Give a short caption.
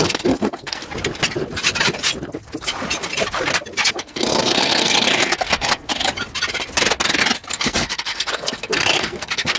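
Trowel scraping and spreading cement mortar over a concrete floor in uneven strokes.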